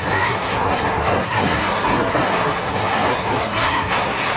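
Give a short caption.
Lava fountains from a Kilauea East Rift Zone fissure eruption: a loud continuous rushing noise of gas and lava jetting from the vent, with irregular sharper bursts as spatter is thrown out.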